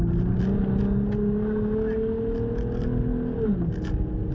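Car engine pulling under acceleration, heard from inside the cabin, its pitch climbing slowly and then dropping sharply about three and a half seconds in as the driver lifts off. Underneath, the tyres rumble on loose gravel and small stones tick against the car.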